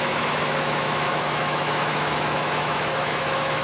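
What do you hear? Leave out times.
Kohler 125RZG natural gas generator set running steadily on its GM 8.1-litre V8 engine, a constant engine hum with a thin high whine on top. The set is running up to speed and putting out its rated 480 volts.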